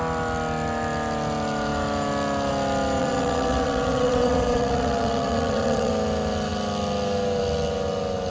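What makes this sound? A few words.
tornado siren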